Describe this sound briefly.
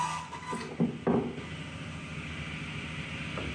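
Table saw ripping poplar into strips, running with a steady whine.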